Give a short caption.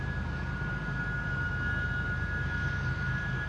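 Freight train going through a tight curve: steel wheels squealing against the rail in several steady high tones.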